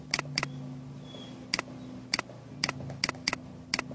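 Computer mouse button clicked eight times, short sharp single clicks at uneven spacing, over a faint steady low hum.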